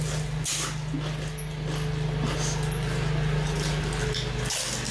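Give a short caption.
Crisp pani puri shells being poked open and crunched while eating: a scatter of sharp crackles and clicks over a steady low hum.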